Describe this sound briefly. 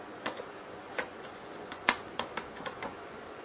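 Irregular sharp clicks and light knocks from a thin sheet panel being handled and moved.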